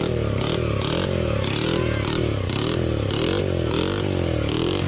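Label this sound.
motorcycle engine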